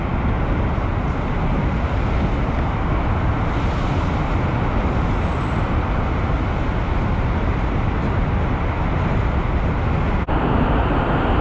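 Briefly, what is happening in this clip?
Steady road and engine noise of a car driving through a rock tunnel, heard from inside the car.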